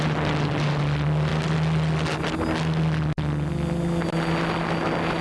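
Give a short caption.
DJI F450 quadcopter's electric motors and propellers humming steadily, heard from the camera on board, with wind noise on the microphone.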